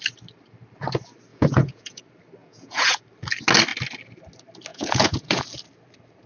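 Cardboard trading-card hobby boxes in plastic wrap being handled and moved: a run of short scrapes, crackles and taps, loudest about three and a half seconds in and again around five seconds in.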